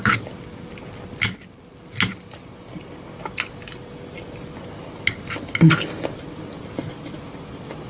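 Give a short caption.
A person chewing food close to the microphone.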